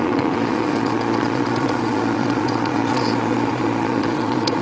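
Steady mechanical hum of running reef-aquarium equipment, with faint irregular ticking over it and one sharper click near the end.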